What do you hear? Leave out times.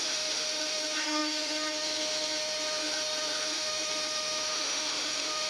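Mini CNC router's 500 W spindle running steadily with a fixed whine while its 4 mm bit carves a wooden relief panel.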